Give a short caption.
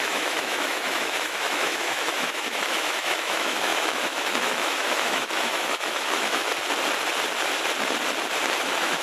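Heavy rain falling steadily, a dense, even hiss of downpour.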